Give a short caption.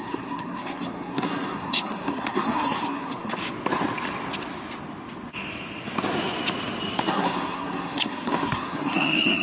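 Tennis rally on an indoor hard court.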